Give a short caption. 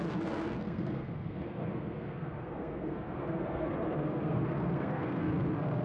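Su-35S fighter jet in flight overhead: a steady, loud jet-engine rumble.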